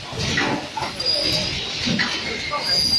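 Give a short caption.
Automatic cardboard-box packing machine for LED products running: irregular mechanical clatter and knocks.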